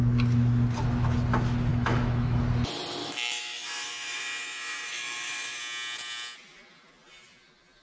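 A steady low hum for about three seconds, then a TIG welding arc on aluminum buzzing for about three seconds before cutting off suddenly. The buzz is made of many even tones over a high hiss, typical of an AC arc.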